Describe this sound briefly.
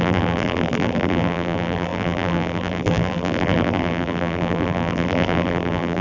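Fireworks display.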